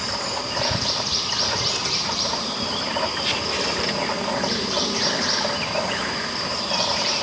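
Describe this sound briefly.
Insects trilling in repeated pulsing bursts over a steady high whine.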